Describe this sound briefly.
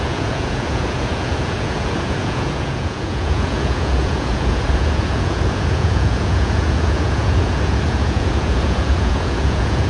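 Rushing mountain stream flowing over boulders and small rapids, a steady hiss of water.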